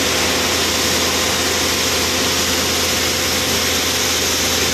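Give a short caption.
Mobile pneumatic vacuum unloader running continuously while sucking kernel cargo out of a ship's hold. It makes a constant machine drone under a broad hiss, with no change in speed.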